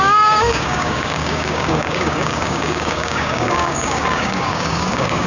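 One high, pitched cry about a second long at the start, falling in pitch and then levelling off. After it comes a faint murmur of people's voices with a few faint calls.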